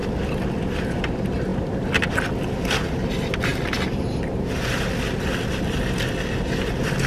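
Steady low rumble inside a car cabin, with a few faint rustles and clicks as a takeout box of fries is handled.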